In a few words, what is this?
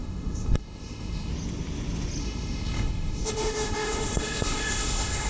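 horn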